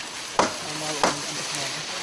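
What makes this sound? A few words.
tool strikes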